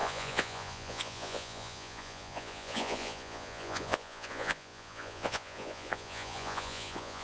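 Hooked rainbow trout splashing and thrashing at the water's surface while it is played on a spinning rod, with scattered sharp clicks.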